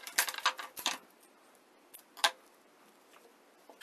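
Handling clatter on a wooden tabletop: a quick run of clicks and knocks lasting about a second, then one sharp knock. Right at the end a Greenworks cordless drill starts running with a steady whine.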